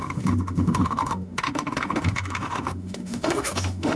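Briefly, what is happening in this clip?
Rapid, irregular small metallic clicks and rattles of a screwdriver working on the lock and handle mechanism inside a classic Mini's steel front door.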